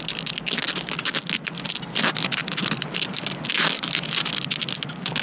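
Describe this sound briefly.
Wide adhesive tape being pulled off its roll.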